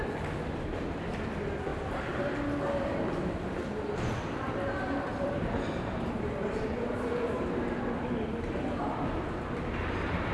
Stadtkern, Essen, Deutschland - essen, main station, pedestrian underpass
In einer Fussgänger Unterführung unterhalb des Hauptbahnhofes. Ein langer Tunnel mit einer LED Lichtwand. Der Klang von Stimmen und Schritten.
Inside a pedestrian underpass. a long tunnel with a LED light wall. The sound of voices and steps.
Projekt - Stadtklang//: Hörorte - topographic field recordings and social ambiences